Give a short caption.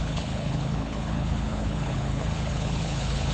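Steady low rumble and hiss of distant road traffic, with a constant low hum underneath.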